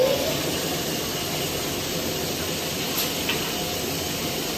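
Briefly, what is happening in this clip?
Toilet paper production line machinery running.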